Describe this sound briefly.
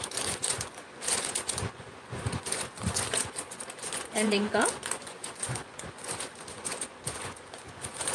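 Clear plastic jewellery pouches crinkling and rustling in irregular bursts as they are handled.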